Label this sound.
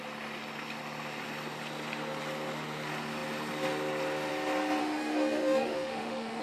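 outboard motor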